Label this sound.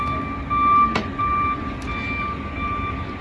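back-up alarm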